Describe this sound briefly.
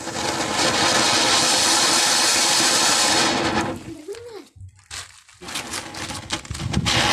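Anar (flower-pot fountain firework) erupting.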